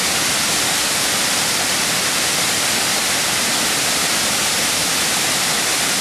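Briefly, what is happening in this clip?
A 70-metre waterfall falling down a rock face: a steady, unbroken rush of water, heavy in the hiss, with no change in level throughout.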